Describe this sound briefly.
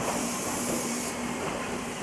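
Iyo Railway Takahama Line electric train at the platform, running with a steady hum under a rumbling noise.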